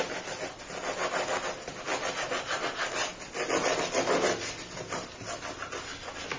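A knife sawing through a round of matlouh, an Algerian pan-cooked flour flatbread with a toasted crust. It makes quick, repeated back-and-forth scraping strokes across the bread.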